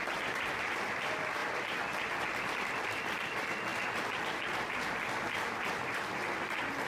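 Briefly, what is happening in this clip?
Audience applauding, a dense steady patter of clapping hands.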